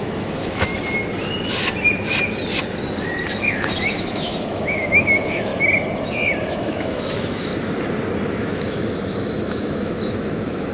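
Outdoor ambience: a steady low rush of background noise, with a small bird chirping in short calls through the first several seconds and a few sharp clicks in the first four seconds.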